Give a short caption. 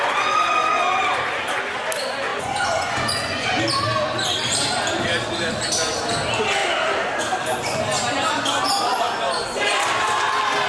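A basketball bouncing on a hardwood gym floor amid the echoing voices of players and spectators during live play.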